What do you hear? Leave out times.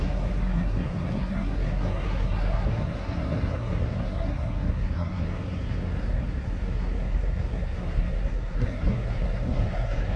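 A motor vehicle engine running with a steady low rumble.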